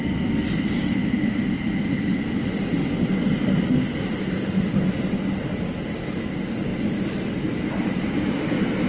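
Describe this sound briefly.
Class 378 Electrostar electric multiple unit pulling away, heard from inside the carriage.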